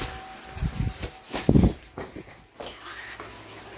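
A few loud, dull low thumps about one and nearly two seconds in, from a phone being jostled in the hand as it is carried.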